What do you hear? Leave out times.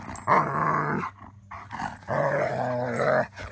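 Dogs barking and growling.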